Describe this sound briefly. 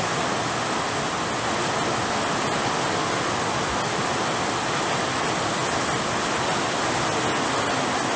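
Heavy rain falling steadily: a dense, even hiss.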